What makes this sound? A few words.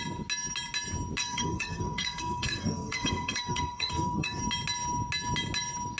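crossing bell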